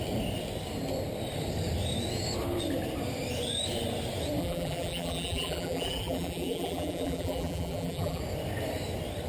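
Electric RC race cars lapping a carpet track. Their motors and gears make many overlapping whines that rise and fall as the cars accelerate and brake, over a steady low noise.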